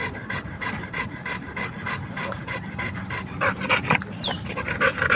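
Large black dog panting quickly after exertion, about three breaths a second, the breaths growing louder and less regular in the second half.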